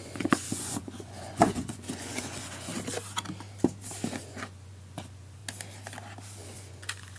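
Cardboard box and packaging being opened and handled by hand: rustling, scraping and light knocks of the lid and inner tray, busiest in the first half and thinning to occasional clicks.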